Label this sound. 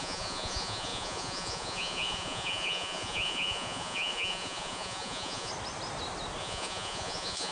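flint and steel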